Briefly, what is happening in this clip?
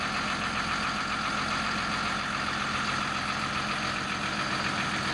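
Diesel engine of a Hino 258 tow truck idling steadily.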